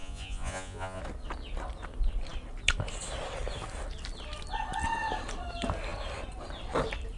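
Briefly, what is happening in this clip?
Chickens clucking and peeping in the background, many short falling calls.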